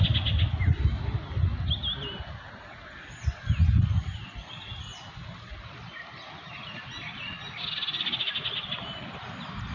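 Birds calling, with a rapid high trill near the start and again about seven and a half seconds in, over intermittent low rumbling bumps on the microphone.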